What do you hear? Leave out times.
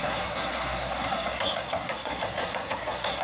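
Shantui DH17C2 bulldozer's diesel engine running steadily under load, with a fast even clatter like the tracks.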